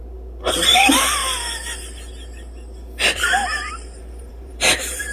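Two breathy, wavering gasps from a person, each under a second long, followed by a single short tap near the end.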